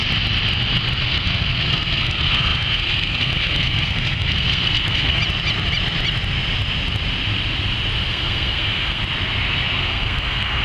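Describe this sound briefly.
The twin Williams FJ44-3A turbofan engines of a Cessna Citation CJ2+ business jet at takeoff power, heard from behind as it rolls, lifts off and climbs away. A deep rumble sits under a steady high whine.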